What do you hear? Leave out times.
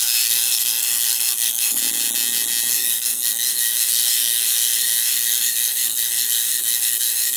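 Coil tattoo machine buzzing steadily while needling grey wash into skin.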